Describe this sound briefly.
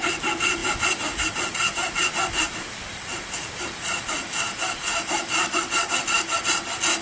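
Great Neck No.9 coping saw cutting through a piece of wood held in a vise, in quick, steady back-and-forth strokes, with a thin steady tone sounding through much of the cutting.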